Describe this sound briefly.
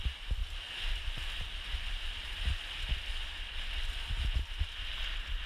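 Wind buffeting the microphone as a downhill mountain bike rolls fast down a rough dirt trail, with tyre noise and frequent knocks and rattles as the bike bounces over bumps and stones.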